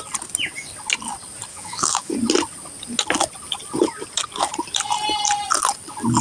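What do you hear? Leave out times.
Close-up chewing and crunching, with many sharp mouth clicks and smacks, of fried chicken leg and a bitten slice of raw red onion.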